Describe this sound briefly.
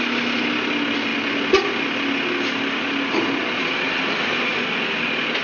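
Heavy lorry's diesel engine running, with a few short hisses of released air and several sharp knocks.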